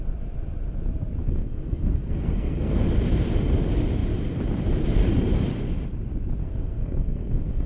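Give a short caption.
Wind buffeting an action camera's microphone during a tandem paraglider flight.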